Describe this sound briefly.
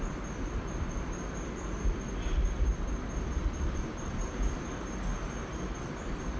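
Staedtler 8B graphite pencil drawing on paper: soft, irregular scratching of short strokes. Under it run a steady high-pitched whine and a low background rumble.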